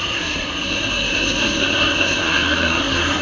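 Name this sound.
ATV engine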